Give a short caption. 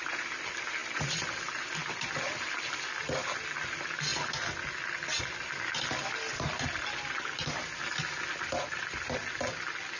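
Chopped onions sizzling in a metal pot, with a metal spoon stirring and clinking against the pot now and then in sharp knocks.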